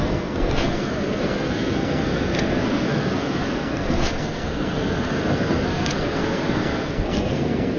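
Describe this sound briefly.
River water rushing steadily over rocks and riffles, with wind buffeting the microphone. A few sharp clicks and two short louder bumps stand out over it.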